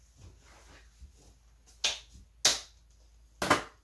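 Three sharp snaps of plastic packaging being handled, the first about two seconds in, the next two about half a second and a second apart.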